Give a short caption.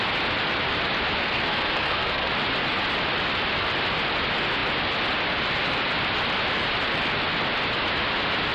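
Loud, steady static-like hiss recorded by the lighter spy camera's built-in microphone while it rides on a flying toy RC helicopter.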